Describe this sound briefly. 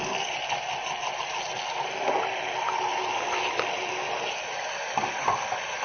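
Kitchen tap running into a stainless steel sink, turned on just as the sound begins, with water splashing and a hand rinsing and rubbing around the drain strainer.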